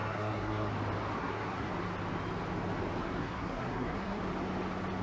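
Boat engine running steadily while under way, a low hum that moves up in pitch about two seconds in, over a steady rushing noise of water and air.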